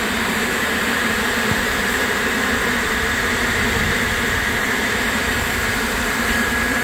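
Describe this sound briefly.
Honey bee swarm buzzing in flight around a hive box: a steady, continuous hum of thousands of bees in the air as the swarm settles.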